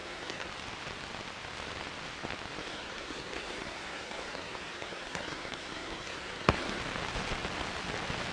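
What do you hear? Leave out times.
Hiss and fine crackle of an old film's optical soundtrack running over the blank countdown leader.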